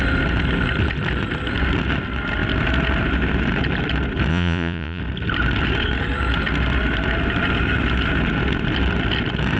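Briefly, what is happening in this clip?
Tamiya Madcap RC buggy on a lipo battery, its electric motor and gears whining and its tyres rumbling on tarmac, picked up close by a camera clamped to its bumper.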